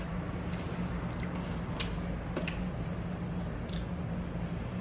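A fork tapping and scraping on a plate while someone chews a mouthful of breakfast food: about six short clicks over a steady low hum.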